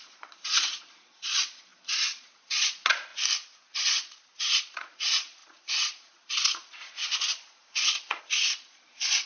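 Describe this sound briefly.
Raw zucchini being twisted through a handheld hourglass spiralizer on its thick-noodle blade.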